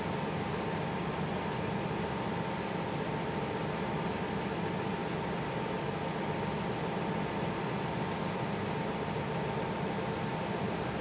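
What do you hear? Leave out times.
Wind tunnel fan running steadily.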